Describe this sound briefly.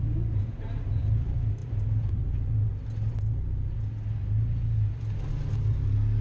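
Race car engine running continuously, heard from inside the cabin, its pitch rising and falling as the revs change.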